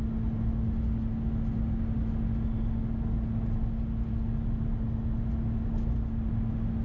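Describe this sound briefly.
Renault Clio Symbol heard from inside the cabin while cruising at a steady speed: a constant engine drone over road noise, holding level throughout.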